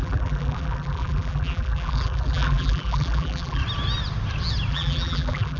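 Birds calling in a quick run of short, arching chirps that start about two seconds in and grow busier, over a steady low rumble.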